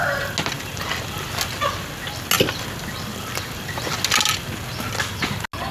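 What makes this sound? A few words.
rooster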